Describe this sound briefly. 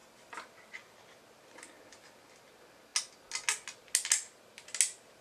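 3D-printed plastic trigger parts of a Nerf crossbow clicking and tapping as they are handled and the main trigger spring is fitted. Scattered single clicks.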